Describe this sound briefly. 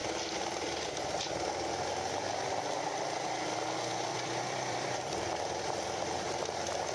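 Kawasaki KLR650's single-cylinder engine running while being ridden, its revs rising and falling, over a steady rush of noise.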